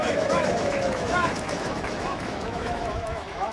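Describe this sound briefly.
Ambient sound of a football ground: scattered voices of players and spectators calling out, with no commentary.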